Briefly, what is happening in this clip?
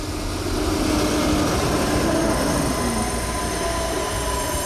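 Adelaide Metro 3000-class diesel railcars on the rails.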